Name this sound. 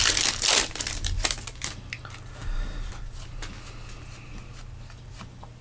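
card pack wrapper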